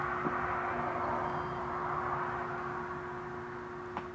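Two small sharp clicks close together near the end as a metal lipstick tube is handled. Under them is a faint steady hum and a soft hiss that fades.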